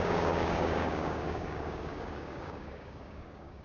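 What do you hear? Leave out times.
Helicopter making a fast pass-by.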